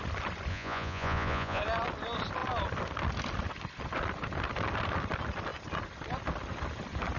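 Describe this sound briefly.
Kubota compact tractor's diesel engine running at idle while the clutch is held in, with wind noise on the microphone and voices talking over it.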